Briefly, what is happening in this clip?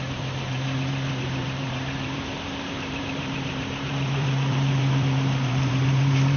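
Humber Super Snipe Series V's straight-six engine idling steadily with an even low hum.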